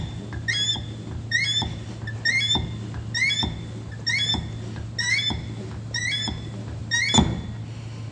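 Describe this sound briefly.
Manual hydraulic crimping tool (CYO-400) being pumped by hand.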